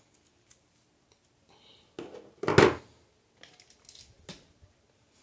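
Handling sounds of hard plastic items on a crowded shelf: two knocks as something is set down about two and two and a half seconds in, the second the loudest, then lighter clicks and rattles as things are shifted about.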